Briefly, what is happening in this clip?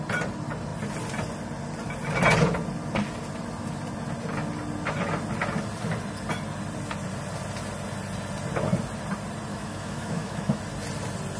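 Komatsu crawler excavator's diesel engine running steadily under load while its bucket pushes into trees and brush, with repeated sharp cracks and knocks of wood breaking and branches snapping.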